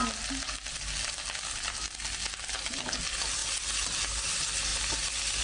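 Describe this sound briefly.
Garlic fried rice sizzling in a wok while a spatula stirs and turns it over, with light scrapes of the spatula against the pan.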